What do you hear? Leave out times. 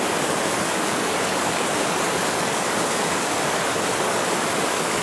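Rain falling steadily, an even hiss that holds level throughout.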